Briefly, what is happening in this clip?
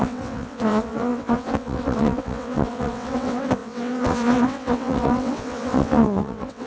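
Honeybees swarming out of an open hive, a dense steady buzz with single bees flying close past and their pitch rising and falling. The bees are very cross at having their hive opened.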